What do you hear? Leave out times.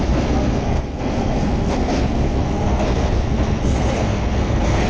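Passenger train running across a river girder bridge, heard from inside the coach: a steady, loud rumble and rattle of wheels on the rails with faint rail-joint clicks.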